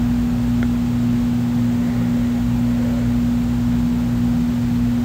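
A faint steady hum on a single low pitch, with two light ticks about half a second and half a second in.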